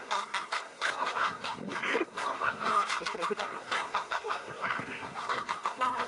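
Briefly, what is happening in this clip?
White domestic goose honking in long, rapid runs with only short breaks, a back-and-forth series of calls directed at a person standing close by.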